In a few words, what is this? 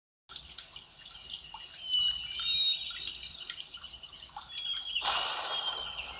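bird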